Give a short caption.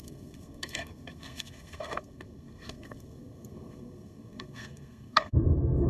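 Scattered light clinks and taps of kitchen utensils and a glass mixing bowl.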